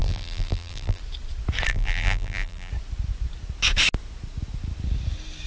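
A Lego RC car driven by four buggy motors running on concrete: a faint high motor whine with two short, loud scraping bursts about two and four seconds in, over a low rumble with small knocks.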